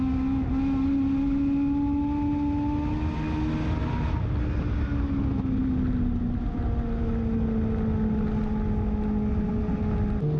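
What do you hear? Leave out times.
A Legend race car's four-cylinder Yamaha motorcycle engine, heard from inside the cockpit at race pace on a dirt oval.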